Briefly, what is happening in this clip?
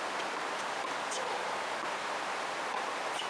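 Tennis balls being struck by rackets and bouncing on a hard court during a rally.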